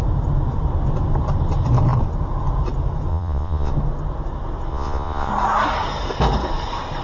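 A car driving, with a steady low rumble of engine and road noise, and one sharp thump about six and a half seconds in.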